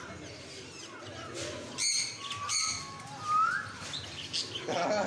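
African grey parrot calling: a few short, sharp whistles and a rising whistle, then a louder, rougher squawk near the end.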